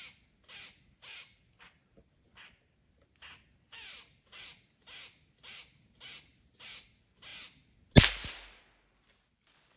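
A squirrel barking in the trees: a long run of short, evenly spaced alarm barks, a little under two a second. Near the end a single loud gunshot cracks and echoes away.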